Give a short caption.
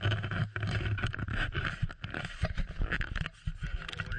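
Storm wind and heavy seas rushing past a large ship, with gusts buffeting the microphone.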